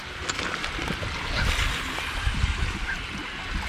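Wind rumbling on the microphone over small lake waves lapping on a stony shore, with a few faint ticks.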